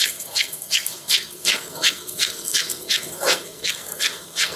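Spinning reel being wound in, a faint regular ticking at about three ticks a second.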